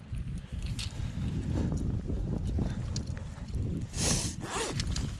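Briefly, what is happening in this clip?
Wind buffeting the microphone as a steady low rumble, over scattered clicks and rustles of gloved hands handling fishing line and lures.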